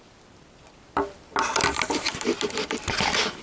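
Camera handling noise: after a quiet first half with a few faint ticks, a rapid, loud run of knocks, clicks and rustles begins about halfway through as the camera is moved and set down on a table.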